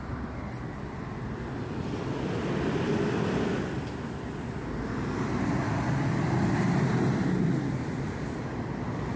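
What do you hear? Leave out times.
Road traffic going by close at hand: cars and a curtain-sided lorry passing.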